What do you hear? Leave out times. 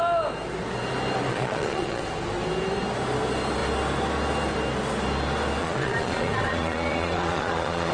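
Forklift engine running steadily as it creeps forward with a load, while its warning alarm beeps over and over at a high pitch. Men's voices call out now and then.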